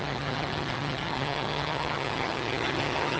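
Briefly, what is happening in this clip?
Dump truck's diesel engine running while the hydraulic hoist tips the loaded bed.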